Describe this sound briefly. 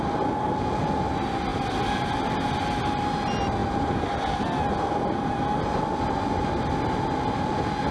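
FPV quadcopter's electric motors and propellers whining steadily, heard through the onboard camera, over a rush of air noise.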